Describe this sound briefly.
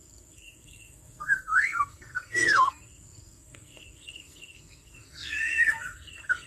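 Black-naped oriole (kepodang) calls.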